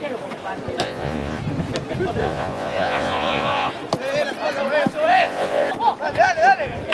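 Shouts and calls of players and coaches on a football pitch, fainter than a close voice, scattered through the play. A few sharp knocks, typical of the ball being kicked, come through about a half and one and a half seconds in.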